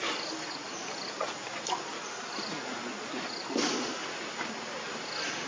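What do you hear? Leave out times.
Outdoor ambience with insects chirping: short high notes at two pitches repeat steadily. Over them come scattered faint short squeaks and clicks.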